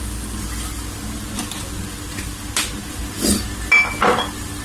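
A metal spoon clinking and scraping against a metal wok of broth: three sharp clinks and a couple of short scrapes in the second half, over a steady low hum.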